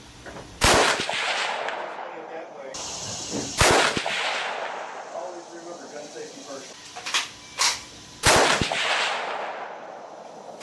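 .243 Winchester hunting rifle firing three shots a few seconds apart, each a sharp crack followed by a long echo dying away. Two smaller sharp clicks come shortly before the third shot.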